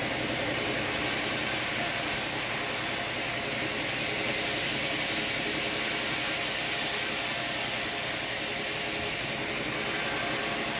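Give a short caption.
Large vertical band saw mill running steadily: a constant machine hum of several steady tones with a hiss above it, unchanged throughout.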